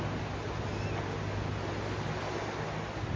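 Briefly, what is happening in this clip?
Small waves washing onto a sandy beach, with wind on the microphone.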